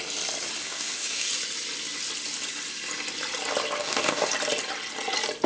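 Water poured from a plastic measuring pitcher onto dry white rice in a rice cooker's inner pot: a steady splashing pour that tails off near the end.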